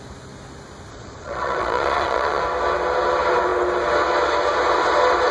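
Amtrak Piedmont train's locomotive horn sounding as the train approaches a grade crossing. One long, loud blast starts about a second in and is held steady for the rest of the time.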